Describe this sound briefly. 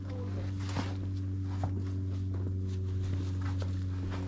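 A steady low drone with a few overtones, of unclear source, with scattered light scuffs and taps of shoes and hands on sandstone.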